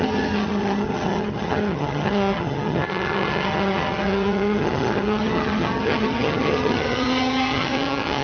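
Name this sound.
car engine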